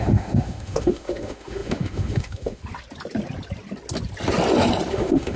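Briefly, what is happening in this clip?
Water lapping and splashing against the hull of a small fishing boat at sea, with scattered knocks.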